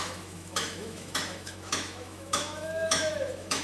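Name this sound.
cookware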